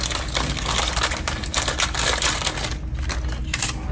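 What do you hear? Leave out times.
Clear plastic packaging bag crinkling and rustling as a display part is unwrapped and handled.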